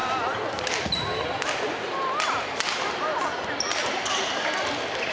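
Badminton rally on a wooden gym floor: several sharp racket strikes on the shuttlecock and brief shoe squeaks, over continuous chatter from spectators.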